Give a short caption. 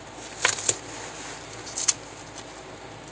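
Gloved hands handling adhesive tape around a plastic endotracheal tube: scattered small clicks, taps and crinkles at irregular times.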